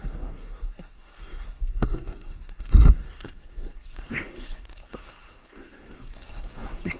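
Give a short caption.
Footsteps, scuffs and hand contact on granite boulders during a steep scramble: irregular knocks and scrapes.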